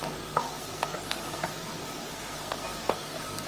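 A hand mixing thick ground mash (urad) dal batter with spices in a glass bowl: soft wet squelching with small irregular clicks as fingers work the batter against the glass.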